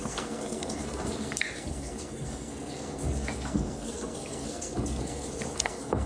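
Close-miked chewing of sushi rolls, with wet mouth clicks, then sips and swallows from a mug about two and a half to three and a half seconds in.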